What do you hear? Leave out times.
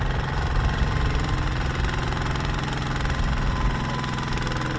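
Kubota walking tractor's single-cylinder diesel engine chugging under load as it hauls a loaded trailer through mud.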